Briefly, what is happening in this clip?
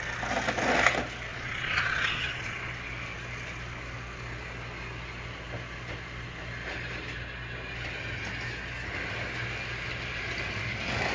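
Battery-powered Trackmaster toy train running on plastic track.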